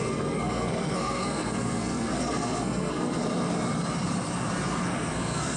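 A steady engine drone over a rushing noise.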